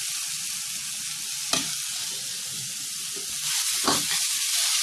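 Chopped pumpkin leaves and okra sizzling in hot mustard oil in a kadhai as they are stirred, a steady frying hiss. Two knocks come through, about one and a half seconds in and again about three and a half seconds in.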